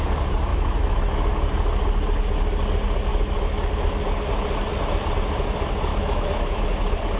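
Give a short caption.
Steady rumble of road traffic, cars and trucks passing.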